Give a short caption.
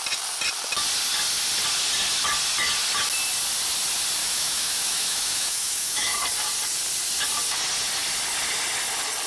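Dumplings frying in hot oil in a pan, sizzling with a loud, steady hiss.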